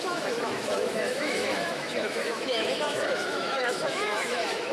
The interior of Rochester Cathedral during the exhibition of the Museum of the Moon, which involves an enormous scale-model of the Moon suspended in the middle of the space. Recorded in ambisonic B Format on a Twirling 720 Lite mic and Samsung S9 android smartphone
South East, England, United Kingdom